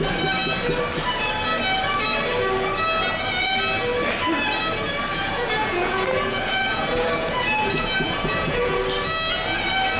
sitting down to the terrace of the tapas cafe, a violinist is playing irish folk tune near the place, I give a light to someone, having a brandy
Nerja, Málaga, Spain, December 2007